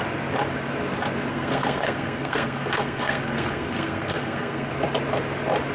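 Plastic palette knife dabbing and scraping a gritty sand-and-glue paste onto a model's path, giving irregular light clicks and scrapes.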